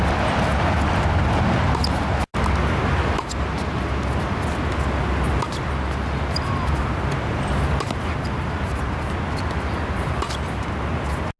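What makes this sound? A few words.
tennis racket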